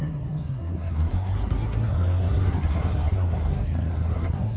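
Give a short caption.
Bus engine running, heard from inside the passenger cabin with a steady low hum.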